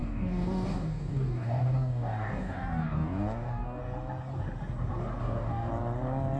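Drift car's engine revving up and down as it slides sideways, with its rear tyres screeching against the tarmac. The engine note dips a little before halfway, then climbs steadily near the end.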